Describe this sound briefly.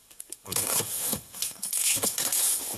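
Utility-knife blade slitting packing tape on a cardboard shipping box, with scraping, tapping and rustling of cardboard as the box is turned and its flaps opened. The sharp clicks and scrapes come in spells.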